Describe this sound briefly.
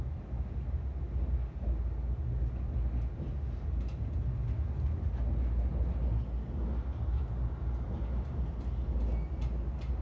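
Light-rail tram running, heard from inside the car: a steady low rumble of motors and wheels on the rails, growing slightly louder, with a few faint clicks and rattles scattered through it.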